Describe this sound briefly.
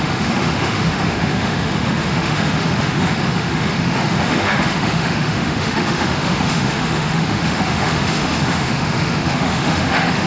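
Freight train of cement tank wagons rolling past at close range: a steady noise of steel wheels on the rails with a few sharp clacks.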